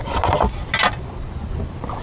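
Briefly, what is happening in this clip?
Scattered clicks and knocks of fishing gear handled in a boat, as the landing net's metal frame and the spinning rod are moved about.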